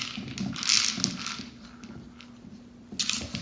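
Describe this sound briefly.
Bob-A-Lot plastic dog feeder being knocked and rocked about on a hardwood floor, with dry kibble rattling and scraping inside it in many irregular short bursts and low knocks from the feeder's base.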